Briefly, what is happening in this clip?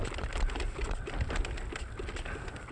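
Mountain bike riding down a rough singletrack: many knocks, clicks and rattles from the bike over bumps, with a steady low rumble of wind on the handlebar camera.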